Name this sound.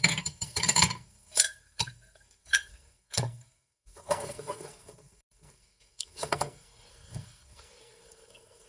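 glassware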